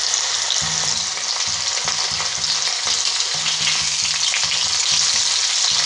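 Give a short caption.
Curry leaves hitting hot oil in an iron kadai, a loud burst of crackling and sizzling that quickly dies down.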